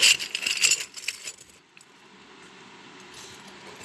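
Brass oil lamps clinking against one another and against clay lamps as they are picked up and shifted in a box: a quick run of bright metallic clinks in the first second and a half, then only faint handling.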